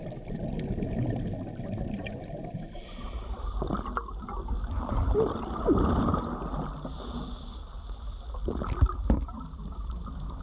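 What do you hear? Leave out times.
Water sloshing and gurgling around a camera held underwater.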